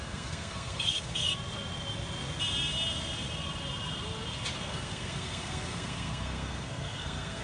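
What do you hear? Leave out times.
A procession of many motorcycles and scooters riding past, their engines giving a steady low rumble, with horns tooting now and then.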